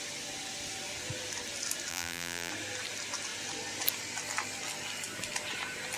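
Shetland sheepdog puppy eating dry kibble from a bowl: scattered crisp crunches and clicks as she chews and noses the kibble, over a steady hiss, with a few low thumps near the end.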